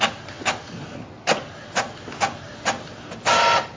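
Epson EcoTank ET-3830 inkjet printer printing a page: the print mechanism clacks in a row of sharp clicks about every half second, then gives a short whir about three and a half seconds in as the printed sheet feeds out onto the tray.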